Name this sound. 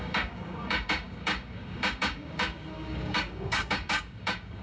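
knocks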